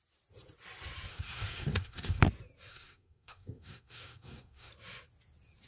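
Handling noise as the camera and circuit board are repositioned: a brushing, sliding rustle for a couple of seconds ending in a sharp click, then several short faint rustles.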